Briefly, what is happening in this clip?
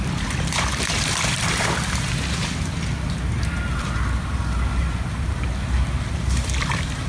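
Long-tailed macaques swimming in a shallow muddy pond, splashing and sloshing the water.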